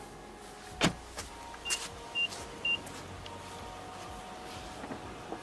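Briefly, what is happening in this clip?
A Nissan Fuga Hybrid's bonnet being opened.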